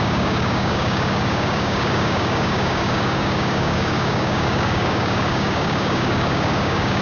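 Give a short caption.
Motorcycle engine running at a steady cruise under loud wind noise on a GoPro microphone.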